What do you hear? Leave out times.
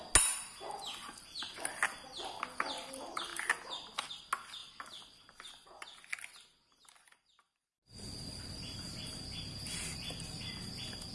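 A spoon stirring a thick flour-and-water batter in a glass bowl.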